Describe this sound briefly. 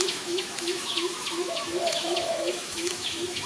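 Birds calling.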